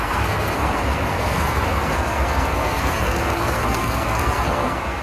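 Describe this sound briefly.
Road traffic on a city street.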